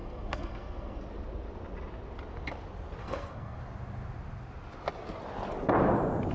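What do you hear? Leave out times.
Skateboard wheels rolling on concrete with a few light clicks.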